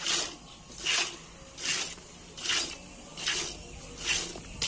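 Cow being milked by hand: streams of milk squirting into a bucket, a hissing spurt about every three-quarters of a second in a steady rhythm, with a short tap near the end.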